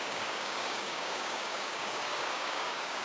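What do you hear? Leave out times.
Heavy downpour: a steady, dense hiss of rain, heard from under a sailboat's canvas cockpit cover.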